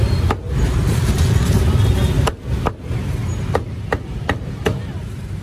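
Meat cleaver chopping roast meat on a chopping block: about nine sharp strokes at uneven spacing, one about half a second in and the rest coming quicker in the second half.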